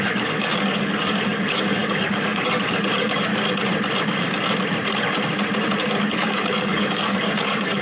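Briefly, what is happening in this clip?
Rostock delta 3D printer running a fast print. Its stepper motors whir and buzz continuously, the sound shifting with each quick change of direction of the print head.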